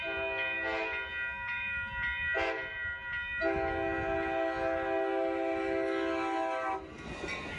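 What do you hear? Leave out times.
Train horn sounding for a grade crossing: two long blasts, a short one and a final long one, over the crossing's warning bell.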